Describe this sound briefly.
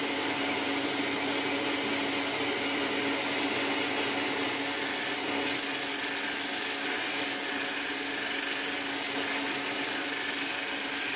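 Bench grinder motor running steadily while wooden knife-handle scales are pressed against the spinning wheel to square their sawn edges. The rasping grind of wood on the wheel comes and goes as the pieces touch and leave it.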